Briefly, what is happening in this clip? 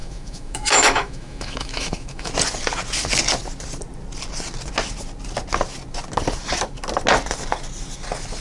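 A paper envelope being slit open with a letter opener.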